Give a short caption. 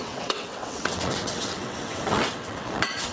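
Metal spoon stirring thick porridge oats in a glass bowl, with several sharp clinks of the spoon against the glass.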